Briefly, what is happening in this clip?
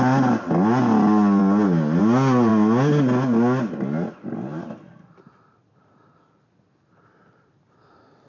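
Dirt bike engine revving up and down over and over as the rider works it up a rocky climb. It is loudest as the bike passes close by.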